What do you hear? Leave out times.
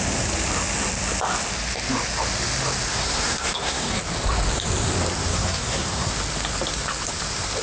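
Slices of pork belly sizzling steadily on a hot tabletop grill plate, with a few light clicks of chopsticks scattered through.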